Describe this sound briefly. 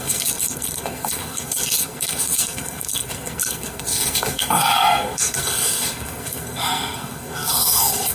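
Close-up eating sounds: chewing spicy braised chicken stew, with a spoon clicking and scraping against bowls.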